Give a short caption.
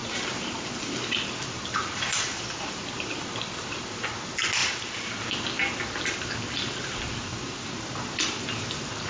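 Close-miked chewing and biting of sauced chicken wings: scattered wet smacks and lip clicks.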